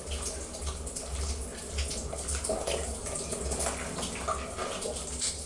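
Metal spoon stirring soup in a stainless steel pot: liquid sloshing, with many light clicks and taps of the spoon against the pot.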